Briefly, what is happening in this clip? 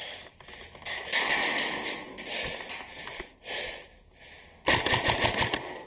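Airsoft electric gun (AEG) firing in rapid full-auto bursts, a fast rattle of shots.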